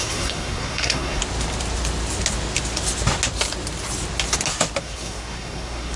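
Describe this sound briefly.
Marker tip scratching and rubbing on sketchbook paper as a drawing is coloured in, soft and steady.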